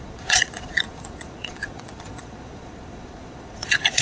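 Computer keyboard keystrokes and clicks as values are typed into a spreadsheet-style table. There is one sharp click about half a second in, a few light taps, then a quick run of keystrokes near the end.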